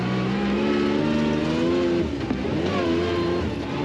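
Side-by-side off-road buggy engine revving. Its pitch climbs, drops sharply about two seconds in, then rises and falls again.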